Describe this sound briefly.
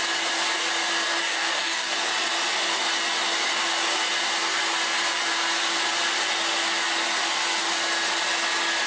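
Handheld hair dryer running steadily, blowing air onto hair: an even rush of air with a steady hum beneath it.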